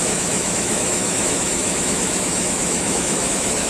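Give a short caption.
Richpeace multi-needle shuttle quilting machine running at speed: a loud, steady mechanical clatter from its needle bar stitching, with a steady high hiss over it.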